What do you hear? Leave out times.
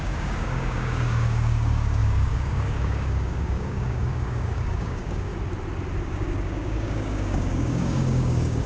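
Road traffic moving off across a railroad crossing: a flatbed truck's diesel engine running low and pulling away.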